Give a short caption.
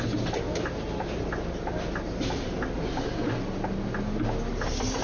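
Cab of a Scania City Wide bus with the engine running low, under many small irregular clicks and rattles and a few short hisses.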